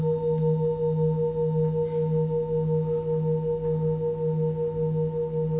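Large singing bowl ringing on faintly: several steady tones held together with a gentle wavering pulse a few times a second, slowly fading, with no new strike.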